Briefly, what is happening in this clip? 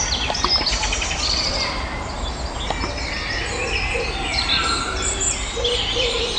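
Woodland birdsong: several birds singing and calling at once, with many short chirps and trills throughout over a steady low rumble.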